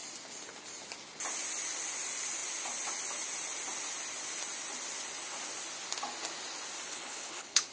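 A steady high-pitched hiss starts abruptly about one and a half seconds in and slowly fades, followed near the end by two sharp clicks of a hand lighter being struck.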